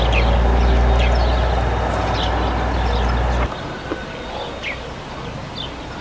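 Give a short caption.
Small birds chirping on and off in the open air.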